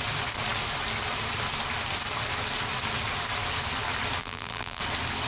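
Steady sizzling with fine crackling from hot olive oil in a frying pan, with freshly drained spaghetti and starchy cooking water in it.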